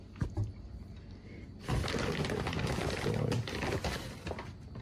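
Fingers pressing and scraping potting soil in a small plastic planter to cover a bean: a couple of light taps, then about two and a half seconds of dense scratching and crackling.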